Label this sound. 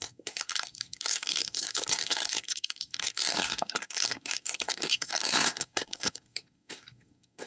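foil wrapper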